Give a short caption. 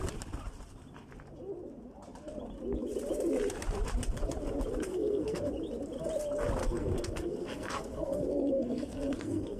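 A group of domestic pigeons cooing continuously, overlapping one another, with a few short sharp thumps.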